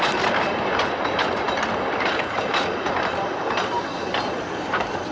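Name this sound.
steam locomotive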